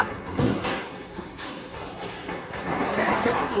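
Bowling ball crashing into the pins about half a second in, followed by a rattle of pins clattering and scattering across the pin deck. A voice comes in near the end.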